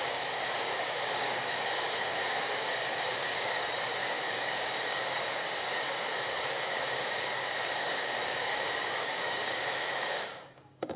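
Handheld hair dryer blowing steadily, a rush of air with a faint high whine, switched off about ten and a half seconds in and dying away quickly. A few light knocks follow.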